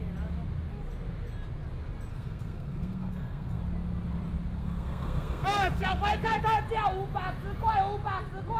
Dalong St., Datong Dist., Taipei City - walking in the Street
night market, Traffic sound
9 April, ~18:00